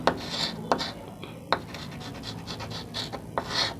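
Chalk scratching on a chalkboard in short strokes, with a few sharp taps as the chalk meets the board.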